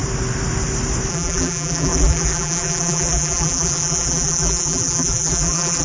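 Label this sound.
cicada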